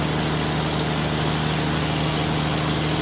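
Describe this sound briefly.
An engine idling with a steady low drone.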